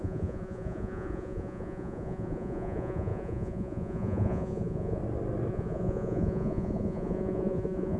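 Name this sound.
engine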